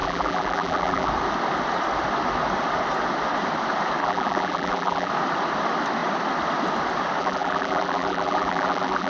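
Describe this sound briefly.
River water rushing steadily over a stony bed.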